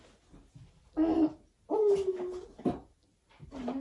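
A woman moaning and groaning as if in pain from menstrual cramps, which are faked: a short moan about a second in, a longer drawn-out one at a steady pitch just after, and another near the end, with breathy gasps between.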